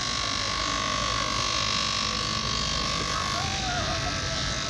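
Bench grinder running with a sandal's sole pressed against its sanding wheel: a steady grinding hiss over the motor's hum. A steady whine runs through it and shifts a little higher about four seconds in.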